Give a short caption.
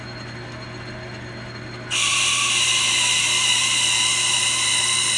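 Logan 10-inch lathe running, boring out a brass bushing in four cutting passes. Each pass is a high, steady cutting whine over the lathe's steady hum.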